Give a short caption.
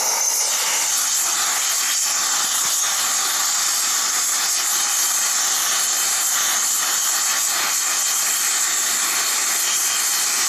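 Embraer EMB-135BJ business jet on the ramp with a steady high-pitched turbine whine and hiss.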